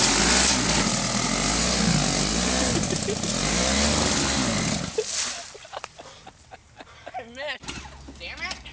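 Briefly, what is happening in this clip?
Toro single-stage snow blower's small engine running in a muddy puddle.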